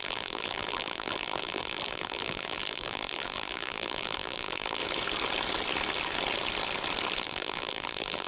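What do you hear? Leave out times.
Spring water pouring in a thin stream from a wooden log spout and splashing onto the ground below.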